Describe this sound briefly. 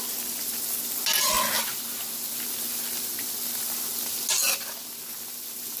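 Flat fish balls and kikiam deep-frying in oil in a metal wok with a steady sizzle.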